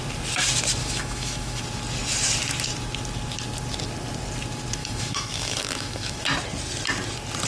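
Screwdriver tip scraping and clicking against a stuck hose fitting on a Subaru EJ25D engine's intake manifold: soft scraping with a few scattered sharp clicks, the loudest about six seconds in.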